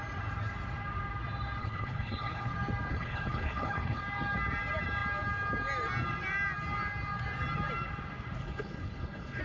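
Outdoor city noise: a low rumble of traffic with a steady, high, horn- or siren-like tone that holds for several seconds and fades out near the end. Faint voices come and go.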